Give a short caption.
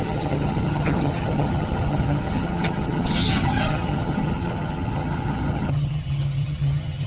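Vintage John Deere two-cylinder tractor engine running steadily.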